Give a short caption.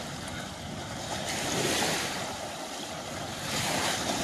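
Small waves washing in over shallow water, the surf swelling and easing several times, with wind buffeting the microphone.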